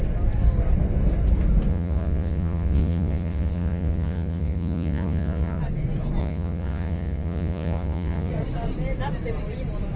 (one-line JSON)
{"title": "Huangpu District, Shanghai - Line 10 (Shanghai Metro)", "date": "2013-12-03 14:10:00", "description": "from Yuyuan Garden Station to South Shaanxi Road Station, Binaural recording, Zoom H6+ Soundman OKM II", "latitude": "31.22", "longitude": "121.46", "altitude": "9", "timezone": "Asia/Shanghai"}